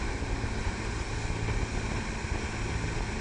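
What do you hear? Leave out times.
Jet boat under way at a steady pace: an even engine drone with rushing water and wind noise, no change in speed.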